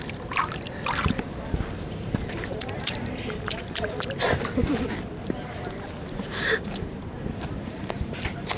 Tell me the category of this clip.
Soundscapes > Urban